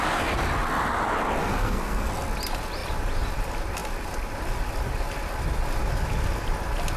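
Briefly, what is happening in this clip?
Wind rumbling on the microphone and road bike tyres running over rough pavement, with scattered clicks and rattles from bumps.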